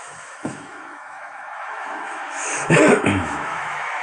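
A man's single short cough about three seconds in, with a smaller catch just after it, over low room tone.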